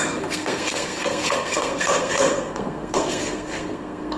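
Wire balloon whisk stirring in a stainless steel mixing bowl, its wires clicking and scraping irregularly against the metal a few times a second, as chopped chocolate is stirred with warm melted milk and butter to melt it.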